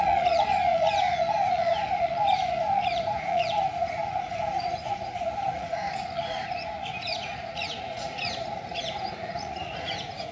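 Vehicle siren sounding in quick falling sweeps, about two a second, fading steadily as the vehicle moves away. Birds chirp throughout.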